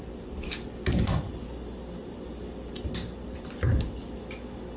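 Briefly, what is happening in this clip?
Kitten's paws thumping on a hardwood floor as it leaps and lands.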